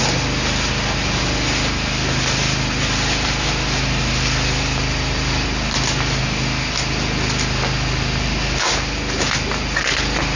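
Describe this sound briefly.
Rustling and sharp clicks of a gun part being handled and unwrapped from black mesh packaging.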